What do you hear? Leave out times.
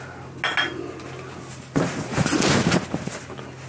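Light knocks and clinks of toiletry items being set down on a ceramic bathroom sink.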